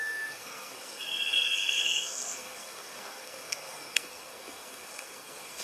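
Insects calling in forest: a steady high whine, with a buzzing insect trill about a second in that lasts about a second.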